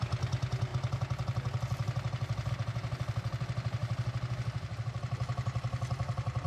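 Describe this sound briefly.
Vintage tractor engines running steadily under load while pulling ploughs.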